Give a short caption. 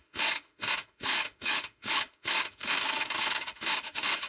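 Ratcheting wrench turning the front motor mount bolt.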